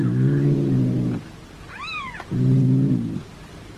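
Two-day-old kitten giving one short, high mew that rises and falls, about two seconds in, while its rear is wiped with a cotton pad. A louder low hum sounds in two stretches, the first running into the start and the second just after the mew.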